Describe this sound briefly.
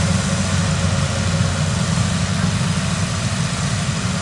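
Kubota DC70 Plus rice combine harvester's diesel engine running steadily.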